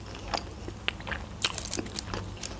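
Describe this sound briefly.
A person chewing a mouthful of sushi roll: irregular wet clicks and soft crunches of the mouth.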